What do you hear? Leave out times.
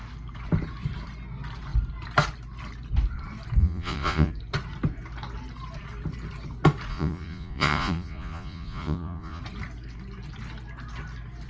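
A utensil stirring and folding sauced pasta in a baking dish, making wet squelching with irregular sharp clicks and scrapes against the dish, over a steady low hum.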